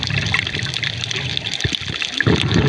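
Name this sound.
water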